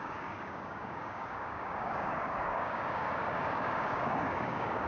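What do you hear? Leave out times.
Road traffic: cars driving past at speed, a continuous rush of tyre and engine noise that swells and eases as vehicles go by.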